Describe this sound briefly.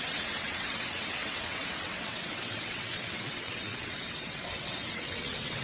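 Steady hiss of rain and traffic, with vehicles' tyres splashing through floodwater on a waterlogged road.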